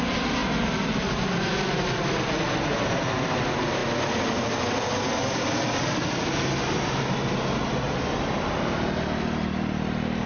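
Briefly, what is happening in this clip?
Jet engines of a Boeing 737 airliner on landing approach, gear down, passing low overhead.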